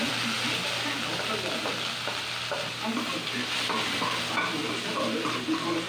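Minced aromatics sizzling as they fry in a metal wok, stirred with a metal spoon that clicks and scrapes against the pan several times.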